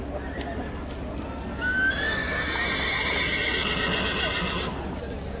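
A horse neighing: one long whinny of about three seconds, starting about one and a half seconds in.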